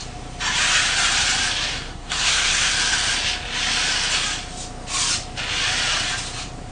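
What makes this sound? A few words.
RC truck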